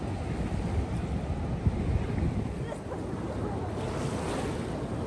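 Ocean surf washing onto a sandy beach, a steady rush of water. Wind buffets the microphone with a gusty low rumble, and the wash of surf grows a little hissier about four seconds in.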